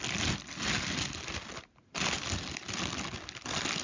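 Plastic packaging crinkling and rustling as it is handled, with a short break about halfway through.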